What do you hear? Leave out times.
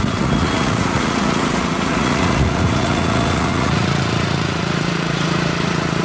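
An engine running steadily at one speed.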